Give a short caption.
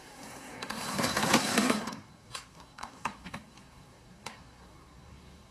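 Clicks and knocks of a glass blender jar and its plastic lid being handled, with a few short high beeps between them.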